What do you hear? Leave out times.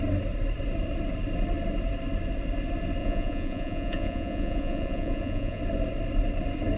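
ATV engine running steadily while riding a rough dirt trail, a continuous drone with rumble from the ride and a few faint ticks.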